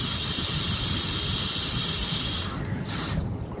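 Kitchen faucet running a stream of tap water into the plastic water tank of an iLife Shinebot W450 robot mop, a steady hiss. It cuts off suddenly about two-thirds of the way through as the tap is shut off at the tank's minimum fill line.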